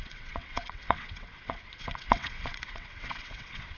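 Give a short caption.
Mountain bike ridden along a dirt singletrack strewn with dry leaves: a steady rolling hiss from the tyres, with frequent knocks and rattles of the bike over bumps.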